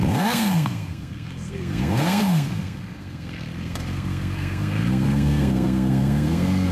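A 2011 Honda CB1000R's inline-four engine, through a Yoshimura aftermarket exhaust, revved twice at a standstill, each a quick rise and fall in pitch. About four and a half seconds in, the bike pulls away, its engine note rising, dipping briefly and rising again.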